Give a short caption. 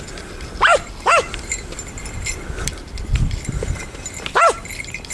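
Hunting hound barking: four short barks, each falling in pitch.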